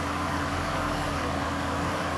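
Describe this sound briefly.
Shantui bulldozer's diesel engine running steadily while working.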